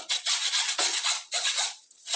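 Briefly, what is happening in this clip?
Hand hacksaw cutting through a 3/4-inch PVC pipe in steady back-and-forth strokes, with a few brief pauses.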